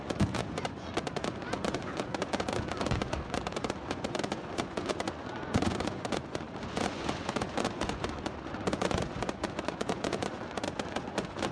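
Fireworks display: a dense, continuous string of bangs and crackles, with heavier bangs about five and a half seconds in and near the end.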